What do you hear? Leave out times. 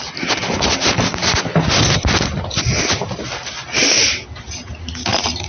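Handling noise of a phone being moved about.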